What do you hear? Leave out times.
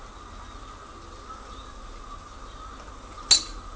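Steel tongs clinking against a steel mesh strainer and plastic bottle parts steaming over boiling water.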